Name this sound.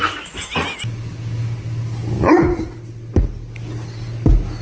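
dog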